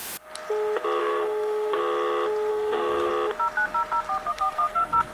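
Telephone line sounds: a brief burst of static, then a steady tone with three identical tone chords sounding about a second apart over it, then a quick run of about a dozen touch-tone (DTMF) dialing beeps.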